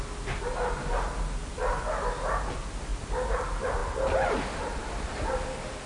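An animal's voice: repeated short pitched calls over a steady low rumble.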